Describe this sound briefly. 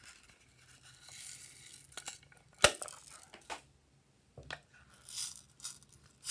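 Small decorations (sequins, plastic beads and sprinkles) poured out of small plastic bags onto slime in a glass dish, with crinkling of the bags and sharp clicks of pieces striking the glass.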